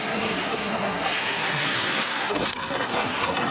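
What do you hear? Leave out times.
Ice hockey game noise in a rink: a steady rushing din of play on the ice.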